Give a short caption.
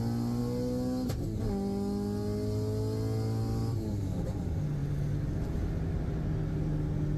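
Honda B16 1.6-litre DOHC VTEC four-cylinder in a Civic pulling hard under full throttle, heard from inside the cabin.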